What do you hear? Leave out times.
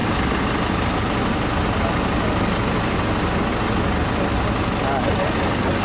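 Van engine idling steadily.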